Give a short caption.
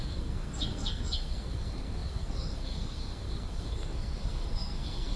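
Small garden songbirds calling.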